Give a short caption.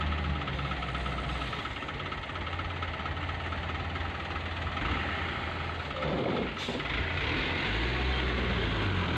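Diesel engines of a Hino dump truck and a Hidromek motor grader working hard, their deep running note swelling and easing as the grader pushes the truck stuck in the mud.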